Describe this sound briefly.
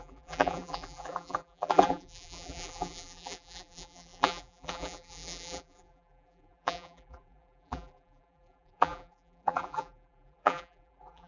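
Cardboard box flaps and a thin plastic bag rustling and crinkling as a webcam is pulled out and unwrapped.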